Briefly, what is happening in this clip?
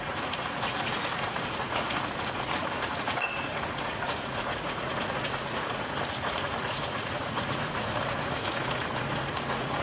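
Steady cooking hiss from a pot of young jackfruit and chicken in turmeric gravy on the stove.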